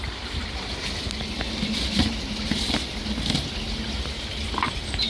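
Water steadily trickling into a garden koi pond, with scattered small splashes and ticks, a sharp click about four and a half seconds in and a short higher-pitched rasp near the end.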